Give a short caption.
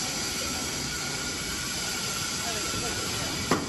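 Injection molding machine running in a factory: a steady hum and hiss.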